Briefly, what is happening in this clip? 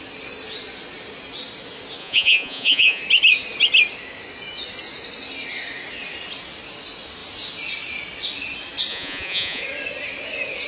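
Several wild birds calling and singing over a steady background hiss.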